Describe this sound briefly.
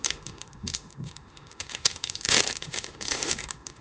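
Foil wrapper of a 2023 Donruss football card pack crinkling and tearing as it is ripped open by hand.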